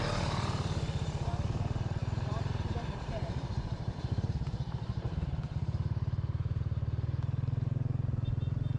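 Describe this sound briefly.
Motorcycle engine running while riding, with wind rushing over the microphone.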